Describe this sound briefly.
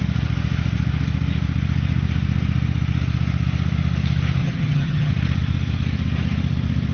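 Riding lawn mower's engine running steadily under mowing load, an even low hum that holds its speed throughout.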